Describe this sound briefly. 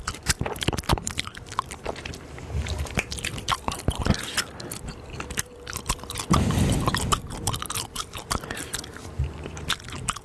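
Gum chewing right up against a microphone: a continuous run of wet mouth smacks and clicks.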